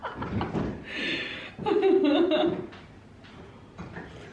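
A woman laughing and chuckling in short breathy bursts, then quieter, with a couple of faint clicks near the end.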